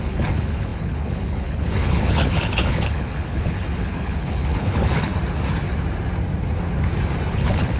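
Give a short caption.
Steady low engine and road rumble heard from inside a moving vehicle, with a few brief higher-pitched noises over it.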